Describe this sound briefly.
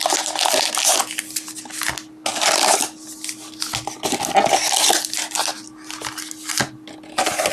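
2020 Panini Illusions football card packs' wrappers crinkling as they are lifted out of the box and stacked, in several bursts of rustling with short pauses between.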